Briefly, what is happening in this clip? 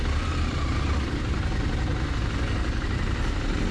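KTM 890 Adventure's parallel-twin engine running at low speed in stop-and-go traffic, mixed with the steady rumble of cars and a bus close alongside.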